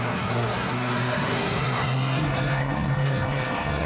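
Street traffic: a motor vehicle's engine with a rush of passing-traffic noise that thins out about halfway through, over a low, steady hum.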